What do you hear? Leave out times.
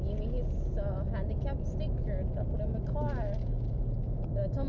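Steady low road and engine rumble heard inside the cabin of a moving car, with a person's voice coming and going over it.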